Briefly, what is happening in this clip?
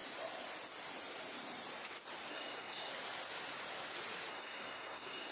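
Insects trilling steadily: one high continuous trill.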